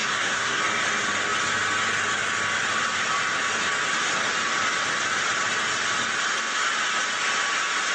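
Traub automatic lathe running: a steady, even hiss of machining noise with no separate knocks.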